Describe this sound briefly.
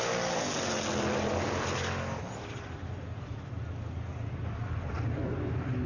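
Turbocharged LS V8 in a square-body Chevy C10 pickup at full throttle, launching and accelerating hard on ice.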